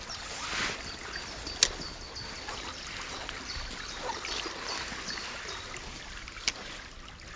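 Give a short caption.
Running water of a fast-flowing, swollen river, a steady rushing noise.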